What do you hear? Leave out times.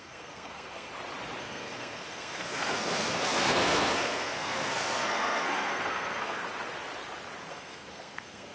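Sea waves breaking on a beach.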